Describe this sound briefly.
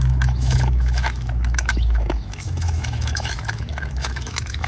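Pit bulls eating kibble and meat from stainless steel bowls: many sharp clicks of chewing, with food knocking against the metal bowls.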